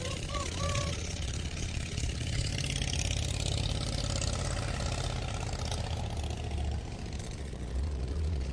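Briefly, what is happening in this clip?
An engine running steadily at an even pace.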